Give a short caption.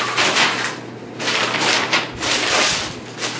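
Tissue paper in a sneaker box rustling in several bursts as it is handled and pulled back by hand.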